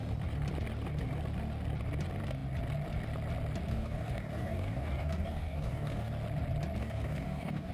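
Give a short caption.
Camera-recorded ride down a rough, rocky downhill mountain-bike trail: a loud, steady low rumble with rapid clicks and rattles of the bike over the rocks throughout.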